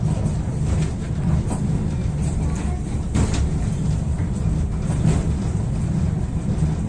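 Mitake Tozan Railway funicular car climbing, with a steady low rumble and scattered clicks from its wheels on the rails. Near the end, a short horn toot of about half a second.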